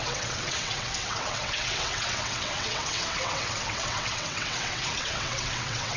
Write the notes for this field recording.
At the top of the Molvange schaft, inside the underground mine. Water is falling in a big tank.